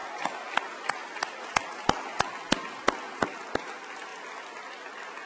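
Hand claps close to the microphone, about three a second, stopping about three seconds in, over the continuous applause of an audience.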